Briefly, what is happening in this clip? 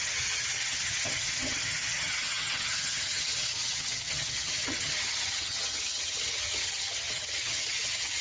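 Two whole fish sizzling steadily as they fry in a hot nonstick Teflon pan, with a few light scrapes and taps of metal tongs and spatula against the pan as they are turned.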